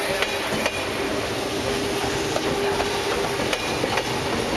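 A Renfe Cercanías electric commuter train passing close by, its wheels clacking irregularly over the rail joints. A steady hum runs beneath and fades out about four seconds in.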